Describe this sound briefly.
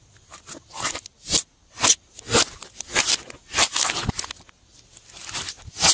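Glossy slime being squished, pressed and stretched by hand, giving a string of irregular sticky clicks and pops.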